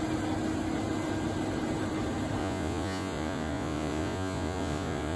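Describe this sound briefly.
Massey Ferguson tractor engine running steadily under load while it drives an FAE MTM/HP 225 multifunction head, whose rotor grinds through the ground to stabilise the soil. A steady, dense machine noise throughout.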